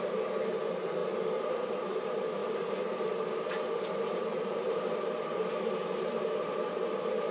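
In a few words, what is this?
gas burner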